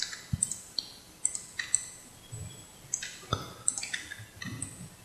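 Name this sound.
computer mouse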